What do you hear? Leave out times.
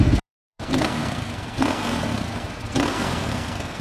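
KTM 530 EXC single-cylinder four-stroke engine with an aftermarket Akrapovic exhaust, running and revved in a concrete underground garage.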